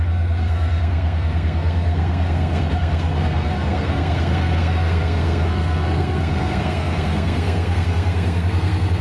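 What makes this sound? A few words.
train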